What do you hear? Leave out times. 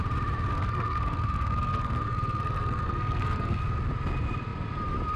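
Royal Enfield motorcycle running on the move, with a steady whine that bends slightly in pitch now and then over a heavy low rumble.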